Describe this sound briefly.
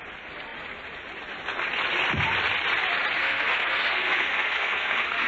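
Studio audience applauding as an orchestra number ends.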